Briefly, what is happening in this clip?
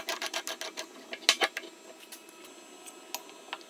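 Metal clicks as an auger bit is fitted into the chuck of a restored 1920s Goodell-Pratt hand-cranked breast drill.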